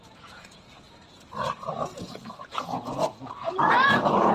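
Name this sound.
dogs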